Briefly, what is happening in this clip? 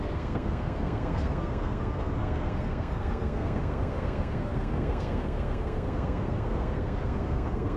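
Steady wind rumble on the action camera's microphone while skiing down a groomed run, with skis hissing over the snow.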